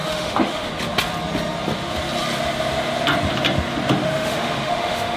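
A handful of sharp, irregular metallic clicks and clinks as a socket wrench is worked on the nut of the drag link end, over a steady background hum.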